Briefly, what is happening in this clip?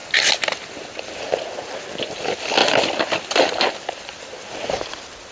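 Leaves and twigs rustling and crackling close to the microphone as someone pushes through brush.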